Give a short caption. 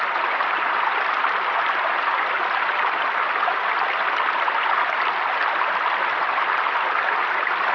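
Shallow stream running over rocks and a small cascade: a steady, even rush and babble of water that does not change.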